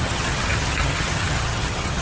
Warren Landing Rd, Garrison, NY, USA - Wind, Reeds and Birds
Constitution Marsh Audubon Center and Sanctuary.
Sound of reeds, wind, and birds.
Zoom h6
New York, United States of America